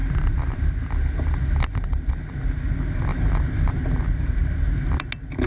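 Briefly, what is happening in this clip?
Steady rumble of freeway traffic on Central Expressway below, mixed with wind rushing over a bicycle-mounted camera's microphone as the bike rolls across the bridge. The rumble drops briefly.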